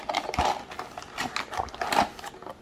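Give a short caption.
A small cardboard LEGO set box being handled and turned over in the hands.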